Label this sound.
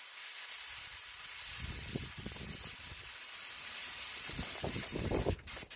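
airbrush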